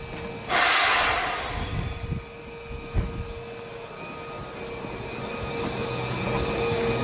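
Jōmō Electric Railway 700-series electric train at a station: a sudden loud hiss of released compressed air about half a second in, fading away over a second or so, then the train pulling away with its motor whine beginning to rise near the end.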